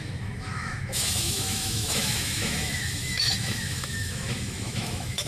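Ground turmeric sizzling in hot mustard oil in an aluminium kadai, the hiss starting suddenly about a second in as the turmeric hits the oil; it is being fried to cook off its raw smell. A sharp clink of a metal spatula against the pan comes near the end.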